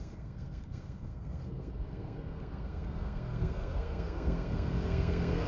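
A motor vehicle's engine rumbling in the background, growing louder over the last couple of seconds as it draws nearer.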